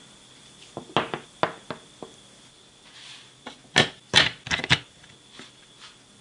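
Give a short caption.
Cylindrical 18650 lithium-ion cells (Sony VTC6) knocking and clicking against each other and into a plastic battery-pack housing as they are fitted.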